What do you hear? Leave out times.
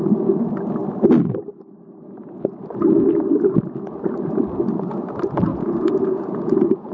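Muffled underwater noise heard by a submerged camera.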